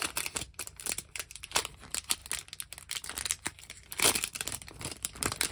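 Foil wrapper of a Pokémon TCG Celebrations booster pack crinkling and tearing as it is opened by hand: a dense run of small crackles, with a louder tear about four seconds in.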